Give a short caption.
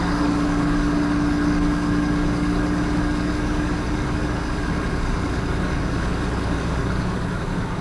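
Truck engine droning and tyres rumbling, heard from inside the cab while cruising on a motorway.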